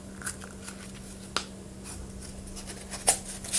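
Empty cardboard toilet-paper tubes being squeezed and pushed one inside another by hand: faint scraping and rustling of cardboard with a few short sharp clicks, the loudest about three seconds in.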